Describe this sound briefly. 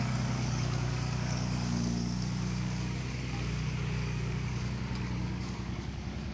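The diesel engine of a small dump truck running close by as the truck moves off, loud and steady with a low note.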